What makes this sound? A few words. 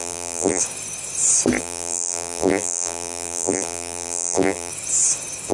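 insect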